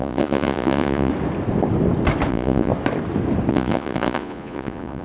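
Aerial fireworks bursting: an irregular run of sharp cracks and pops over a low rumble, with one loud bang near the end.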